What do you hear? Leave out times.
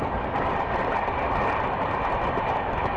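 Steady running noise of a moving Indian Railways passenger train, heard from an open coach doorway: wheels on the rails and rushing air, unbroken throughout.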